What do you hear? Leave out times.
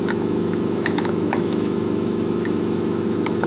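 Scattered light clicks and taps of a steel pick and pliers working in a Stihl FS56RC's plastic recoil starter housing as the pull cord is fed through, over a steady low hum.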